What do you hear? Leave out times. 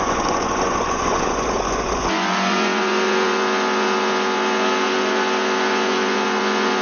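OS Sirius FR7, a seven-cylinder glow-plug four-stroke radial model aircraft engine, running at high speed.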